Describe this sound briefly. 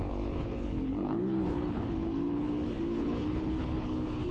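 Yamaha WR450F dirt bike's single-cylinder four-stroke engine being ridden hard, revving up and dropping off again and again through the gears.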